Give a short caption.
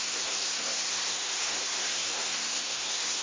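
Tiffany Falls, a tall waterfall, pouring down a rock face onto the rocks below: a steady rush of falling water, strong in the high pitches with little low rumble.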